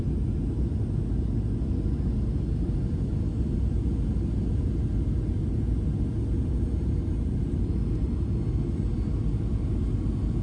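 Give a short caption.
Steady cabin noise of a Boeing 737-800 on approach, heard from a window seat by the wing: the low, even hum and rush of its CFM56 turbofan engines and the airflow, with no change in level.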